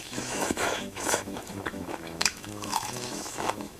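Close-miked eating of crispy fried chicken: a run of crisp crunching bites and chewing, with sharp crunches scattered through the few seconds.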